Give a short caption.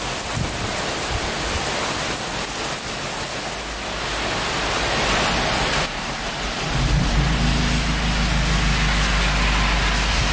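Heavy thunderstorm rain pouring steadily.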